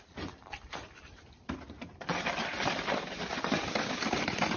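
A black plastic saucer sled, pushed about by a dog, scraping over crusty snow and ice. Faint crunching for the first two seconds, then a loud, steady, rough scrape.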